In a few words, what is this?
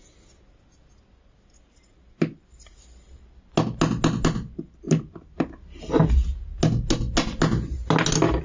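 metal parts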